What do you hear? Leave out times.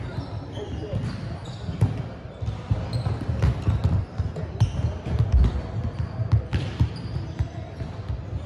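Volleyballs being hit and bouncing on a hardwood court: irregular sharp slaps and thuds echoing in a large sports hall, with players' voices in the background.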